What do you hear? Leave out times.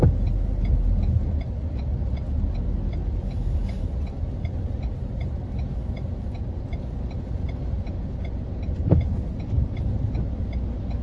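A car driving on wet city streets, heard from inside the cabin as a steady low rumble of engine and tyres.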